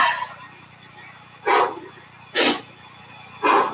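A man's short, forceful breaths out, three of them about a second apart, from the effort of lunges.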